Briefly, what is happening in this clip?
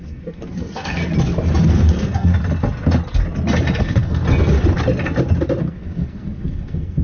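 Monohull sailboat aground in breaking surf, heard from inside the cabin.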